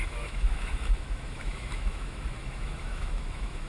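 Wind rumbling unevenly on the microphone over a faint hiss of wind and water, with a thump right at the start.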